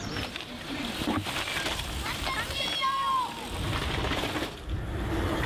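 Indistinct voices over steady outdoor ambience, with a few short pitched calls about halfway through.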